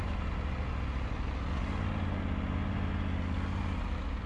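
2022 Triumph Tiger 900 Rally Pro's 888 cc three-cylinder engine running on the move under a heavy low rumble; its pitch rises slightly about two seconds in and drops away after about four seconds.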